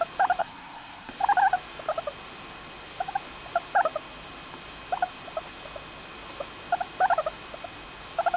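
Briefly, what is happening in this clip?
English Crested guinea pig making short, soft squeaking calls in quick little runs with brief pauses between, repeated over and over while being petted: contented, happy noises.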